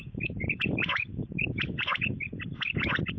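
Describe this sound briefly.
Common quail calling: rapid series of short, sharp, high notes repeated over and over.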